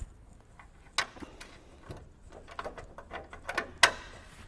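Scattered clicks and light metal knocks of a bull-bar wing-support bracket and bolt being fitted by hand, with a sharp knock about a second in and the loudest one about four seconds in.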